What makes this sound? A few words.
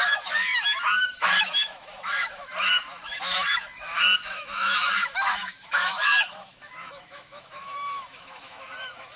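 goose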